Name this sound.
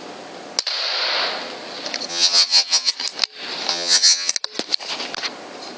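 air rifle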